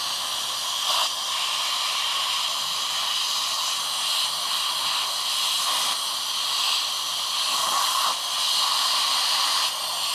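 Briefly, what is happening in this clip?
Dental suction hissing steadily as the saliva ejector draws air and saliva from the patient's mouth.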